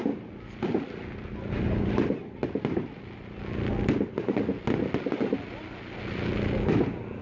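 Fireworks display: a rapid series of sharp bangs and pops as fireworks shoot up on sparkling trails and burst. Hissing swells build and fade three times, about every two to three seconds.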